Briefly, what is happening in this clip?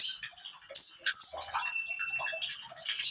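Male Van Hasselt's sunbird (kolibri ninja, 'konin') singing in full 'nembak' volley: a continuous run of rapid, shrill, high twittering chirps.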